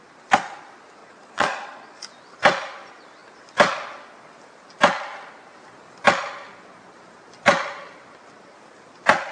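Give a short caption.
Axe poll hammering a felling wedge into the back cut of a spruce to tip it over.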